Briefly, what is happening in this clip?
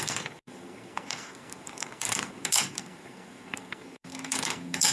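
Plastic balls rolling and clattering through a K'nex ball machine's plastic tracks and rod framework: dense runs of rapid clicks and rattles, stopping and starting several times with short quiet gaps.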